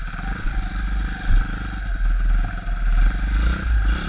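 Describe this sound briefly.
YX 160cc four-stroke single-cylinder pit bike engine, freshly fitted and being run in, riding along a dirt trail and revving up and down in short bursts of throttle without going to high revs.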